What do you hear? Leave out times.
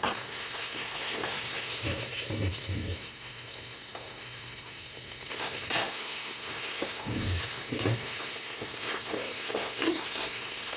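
Onion, garlic and ginger sizzling in hot oil in a stainless steel pan, with scattered clicks and scrapes of a spatula stirring against the metal.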